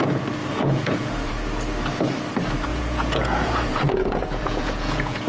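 Plastic coolant expansion tank being unclipped with pliers and lifted out of the engine bay: a string of irregular clicks and knocks as the tool, hose clip and plastic bottle are handled.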